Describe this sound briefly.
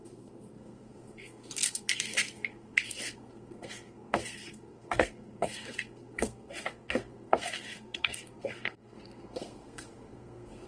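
A spoon stirring pancake batter in a plastic mixing bowl, knocking and clicking against the bowl's side.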